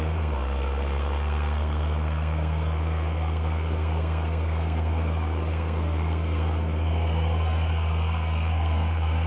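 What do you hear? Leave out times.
John Deere 6910 tractor's six-cylinder diesel engine running.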